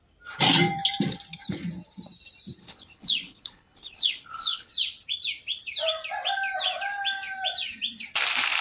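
A bird calling a run of quick, downward-sliding whistles, about two a second, over several seconds. About half a second in there is a single knock with a short metallic ring. Near the end, food begins sizzling as it fries.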